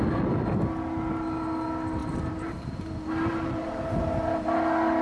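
Steam locomotive whistle of Iowa Interstate QJ 6988, a Chinese-built 2-10-2, blowing a long held blast that dips about halfway through and swells again near the end, over a low rumble from the train.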